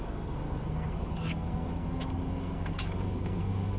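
Car engine idling, heard inside the cabin: a low, steady rumble with a few faint, short clicks over it.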